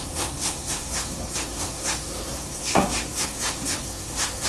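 Hand trigger spray bottle spritzing degreaser, a run of quick, faint spritzes about three a second.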